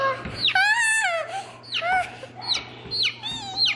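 A baby chicken (chick) peeping, with a string of short, sharply falling high peeps, about six in four seconds, and a few longer calls among them.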